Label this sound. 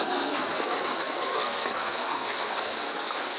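audience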